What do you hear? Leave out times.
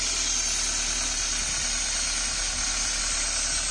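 Toyota Hiace engine running on test after its turbo kit was replaced.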